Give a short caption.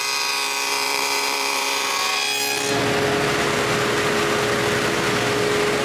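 Table saw with a dado stack running and cutting box-joint fingers in wooden panels: a loud, steady machine noise that changes character a few times as the passes are made.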